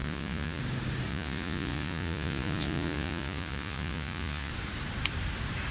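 Steady low engine hum, with a few faint sharp clicks.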